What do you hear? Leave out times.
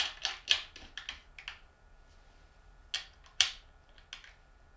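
Plywood parts of a parallel-link planer jig being handled and fitted together: single wooden knocks and bumps, and two runs of rapid clicking as the link arms are bolted on.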